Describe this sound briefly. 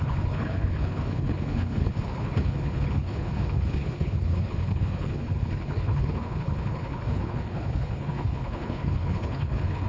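Go-kart engine heard on board while racing.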